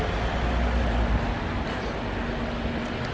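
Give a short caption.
Street traffic noise.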